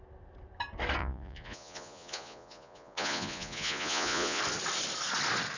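Microwave oven running with burning napalm and metal inside, its glass cracking from the heat in sharp snaps over a low steady hum. About three seconds in, a loud steady rushing noise takes over and stops just before the end.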